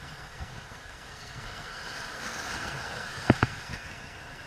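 Small waves washing against jetty rocks with wind on the microphone, a steady rush. A sharp double click about three and a half seconds in.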